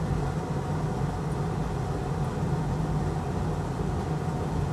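Steady background hum with a light hiss, unchanging throughout.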